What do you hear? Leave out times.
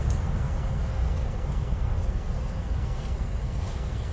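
Subway train rumbling low and steady, slowly fading.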